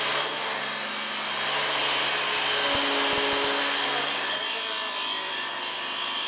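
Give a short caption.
CNC wood lathe turning a wooden spindle: a steady motor hum under the continuous hiss and rasp of the cutter shaving wood from the spinning blank.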